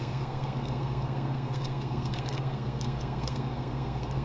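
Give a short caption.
Steady machine hum.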